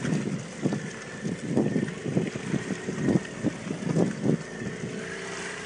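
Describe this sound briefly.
Water slapping against the hull of a small fishing boat in short, irregular bursts, with wind on the microphone and a faint steady outboard motor hum underneath.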